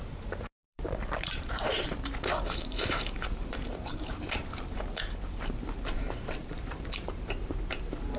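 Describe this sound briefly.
Close-miked chewing and biting of food, with many wet clicks and crunches from the mouth, picked up on a lapel microphone.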